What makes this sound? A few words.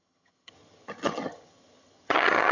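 forge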